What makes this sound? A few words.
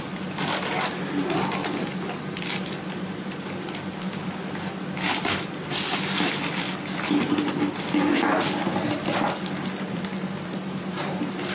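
packaging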